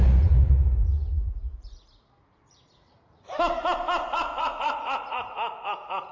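A dark film-score swell, heavy in the bass, dies away over the first two seconds into near silence. About three and a half seconds in, a dense run of quick, high chirping calls starts abruptly, several a second.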